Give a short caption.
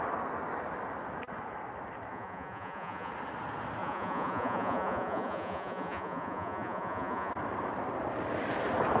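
Road traffic passing.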